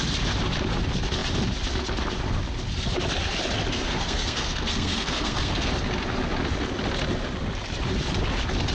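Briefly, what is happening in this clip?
Wind rushing over the microphone as an electric mountain bike rides down a wet trail, with tyres rolling and the bike rattling over bumps throughout.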